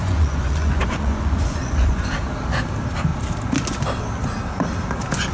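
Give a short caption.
Bernese Mountain Dog puppy panting, with scattered sharp clicks and taps of its paws on stone paving.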